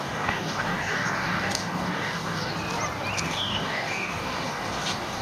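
Newly hatched swan cygnets peeping: many short, high chirps in quick succession, with a few sharp clicks and a steady low hum behind.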